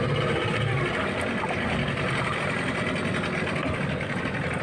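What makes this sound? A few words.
boat engine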